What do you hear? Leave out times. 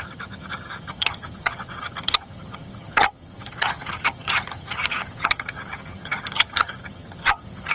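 Lock pick clicking and scraping against the spooled magnetic pins inside a Miwa EC cylinder lock under tension, heard through a microphone fixed to the lock body; a run of small irregular clicks.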